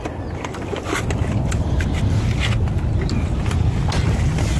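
Small boat under way on the water: a steady low rumble that grows louder about a second in, with scattered sharp clicks and knocks on board, the loudest about four seconds in.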